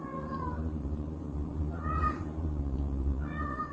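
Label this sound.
cat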